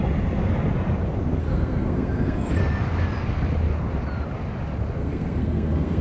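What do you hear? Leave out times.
Wind buffeting the microphone of an action camera carried on a tandem paraglider in flight: a loud, steady low rumble.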